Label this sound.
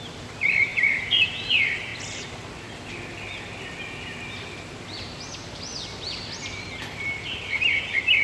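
songbird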